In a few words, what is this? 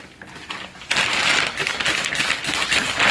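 plastic bag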